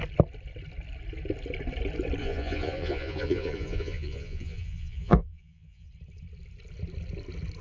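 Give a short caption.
Pond water heard through a submerged camera: a steady, muffled rush and rumble of moving water with a few knocks.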